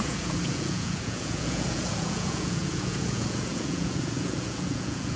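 A low, steady motor drone over constant background hiss.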